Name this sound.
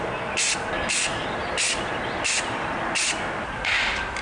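spray can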